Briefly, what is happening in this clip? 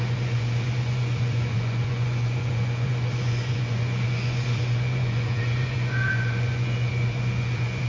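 Steady low machine hum with a faint, thin, high whine over it, unchanging throughout.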